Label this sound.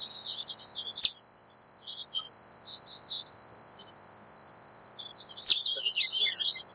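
chipmunk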